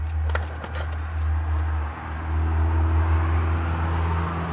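A low, steady engine rumble, with a fainter pitched hum joining it about halfway through. A few light clicks sound about half a second in.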